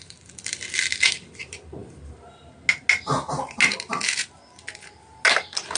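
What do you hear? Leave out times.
Toy plastic fruit being cut apart with a plastic toy knife: short ripping sounds as the hook-and-loop joined halves pull apart, among irregular plastic clicks and knocks as the pieces and knife are handled and set down.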